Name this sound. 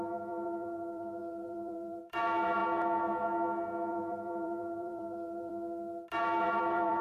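bell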